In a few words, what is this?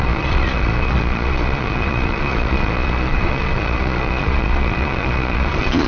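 kitchen hum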